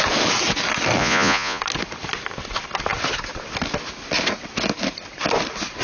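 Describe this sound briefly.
Handling noise from a handheld camera being turned and moved.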